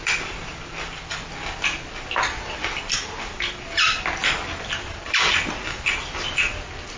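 Close-up chewing of crisp raw vegetables: irregular crunches and wet mouth clicks, the loudest a little past halfway.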